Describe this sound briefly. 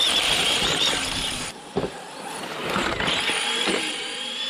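Arrma Fury brushed electric RC short-course truck being driven hard: the motor whines up and down in pitch as the throttle is worked, over a scrabbling noise of tyres on grass and concrete.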